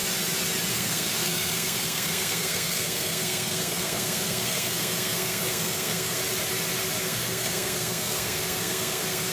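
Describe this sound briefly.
A homemade air flow bench's bank of six vacuum-cleaner motors comes on abruptly and runs loud and steady: a whine with a rush of air as they pull air through the cold air intake under test.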